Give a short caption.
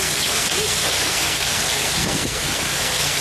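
Water pattering and splashing like rain as the bucket chain of a bullock-driven Persian wheel lifts water and spills it back down the well.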